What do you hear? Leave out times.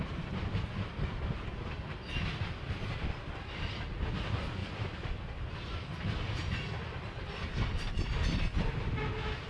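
Train rolling past, a steady low rumble of wheels on rail with repeated clicks as the wheels cross rail joints.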